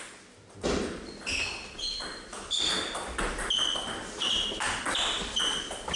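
Table tennis ball striking rackets and the table in a fast doubles rally. From about half a second in there is a quick run of sharp clicks, two to three a second, each with a short high ping.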